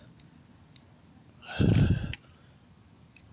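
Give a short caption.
Steady high-pitched chirring of crickets.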